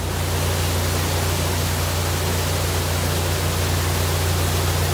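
Water pouring through and over the leaking top gates of a deep canal lock into the chamber as the lock empties: a steady rushing hiss, with a steady low hum underneath.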